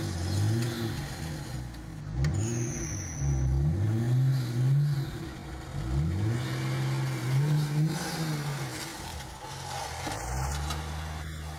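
Engine of a crash-damaged Nissan Skyline GT-R, revved again and again, its pitch rising and falling about six times. For the last couple of seconds it holds a steadier, lower note.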